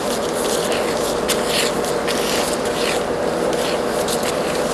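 Light scattered clicks and scrapes as gloved hands work the drill press's feed handwheel and levers, over a steady low hum.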